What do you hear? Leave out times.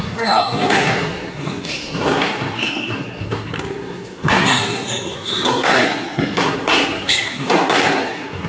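Squash rally: the ball struck by rackets and hitting the court walls in a run of sharp impacts, with players' shoes squeaking on the wooden floor.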